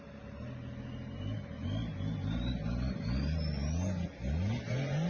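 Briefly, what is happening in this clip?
Nissan Patrol's engine revving hard again and again as the truck claws up a steep dirt trail.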